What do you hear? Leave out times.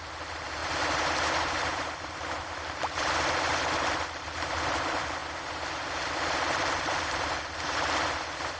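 Ocean waves breaking on a shore.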